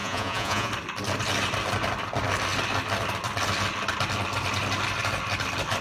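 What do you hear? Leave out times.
Large Caterpillar diesel generator engine running loud and steady while fire burns out of its air cleaner housing: an engine-room fire that the title puts down to an electrical short.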